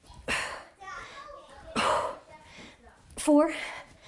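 A woman's sharp, forceful exhalations in time with kettlebell swings, about one every second and a half, the last one voiced like a short grunt. Children's voices are faint underneath.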